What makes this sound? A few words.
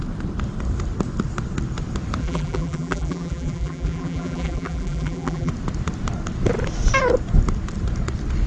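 cat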